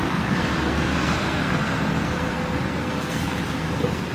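Filling-station tyre-inflator air compressor running steadily, with a rushing noise that slowly gets quieter.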